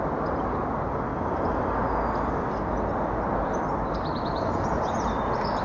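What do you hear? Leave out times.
Small birds chirping in quick bursts over a steady low background rumble.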